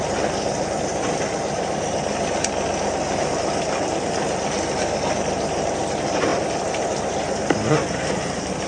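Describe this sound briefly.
Fishing boat's engine idling steadily, with wind and sea noise.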